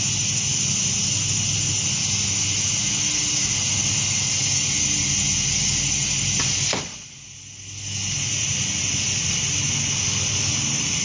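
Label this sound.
arrow impact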